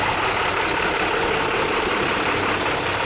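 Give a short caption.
Diesel engine of a 2011 International 4300 truck idling steadily.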